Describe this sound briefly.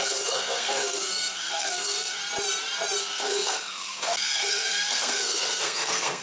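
Electric power tools working wooden stair treads.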